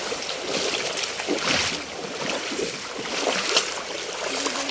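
Feet wading through a shallow river, a splash with each step about once a second, over the steady rush of the flowing water.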